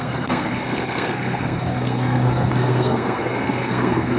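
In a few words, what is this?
cricket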